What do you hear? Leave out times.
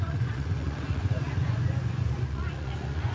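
Small motorbike and scooter engines running at low speed close by, a steady low rumble, mixed with the scattered voices of many people talking.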